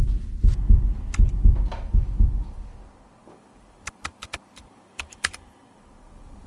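A deep rhythmic thumping, about two thumps a second, that fades out about two and a half seconds in. Then, after a quiet gap, about eight keystrokes on a computer keyboard, typing in a password.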